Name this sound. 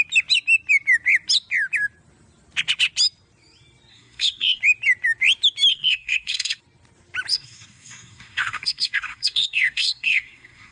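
songbird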